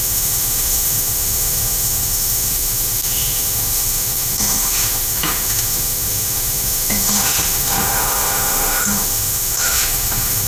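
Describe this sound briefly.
Onion-tomato masala sizzling in a wok while a metal spoon stirs it and fried bitter-gourd slices are mixed in, with occasional sharp clicks of the spoon against the pan.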